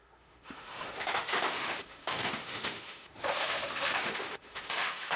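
Shattered tempered safety glass of a shower door being pushed out through a towel, the crumbled pieces crunching and falling in several loud bursts, starting about half a second in.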